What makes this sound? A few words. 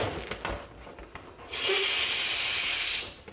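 balloon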